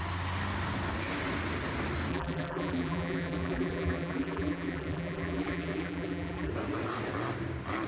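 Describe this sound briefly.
Several monster trucks' supercharged V8 engines running together as the trucks circle the arena floor: a loud, continuous rumble whose pitch rises and falls as the drivers blip the throttle.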